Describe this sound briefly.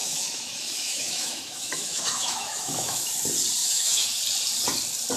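Chopped radish pods and freshly added potato chunks sizzling in hot oil in a metal pot as they are stirred, with a steady hiss and the wooden spoon scraping and knocking against the pot again and again.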